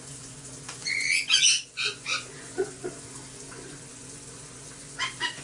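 Lorikeet giving a burst of harsh squawks about half a second in, a few softer calls after, and another short pair of squawks near the end, while bathing on a wet shower floor.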